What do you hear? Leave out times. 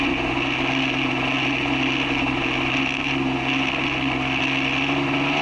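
Two-stroke Sea-Doo personal watercraft engine running at speed over a rush of water spray and wind.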